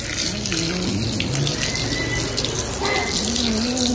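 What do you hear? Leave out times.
Water running steadily from a garden hose, splashing onto a dog's wet coat and the wet concrete floor as the dog is rinsed during its bath.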